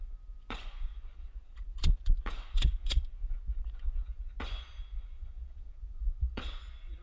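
9mm pistol shots from a Glock 34 fired at steel targets, with ringing clangs from the struck steel. There is one shot about half a second in, a quick run of about five in the middle, and more sharp reports later on.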